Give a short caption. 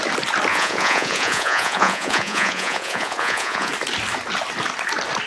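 Applause: many hands clapping steadily together.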